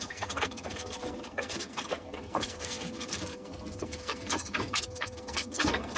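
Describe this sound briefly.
Hands-on work swapping the gear racks on a CNC router: irregular metal clicks, knocks and scraping of parts and tools, over a faint steady hum.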